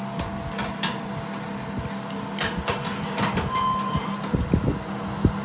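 Wire oven rack sliding into an oven on its metal runners: a few light metallic clicks, then a burst of rattling clunks near the end as the rack is pushed home, over a steady low hum.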